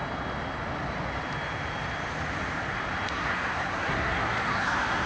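Freight train on a slow reverse (shoving) move, its rolling cars giving a steady rumble and hiss that grows gradually louder as they come closer.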